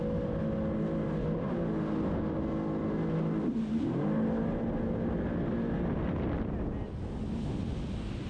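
Jet ski engine running at high revs. The revs drop briefly about three and a half seconds in and climb straight back, then the engine eases off near the end and the rush of water and wind takes over.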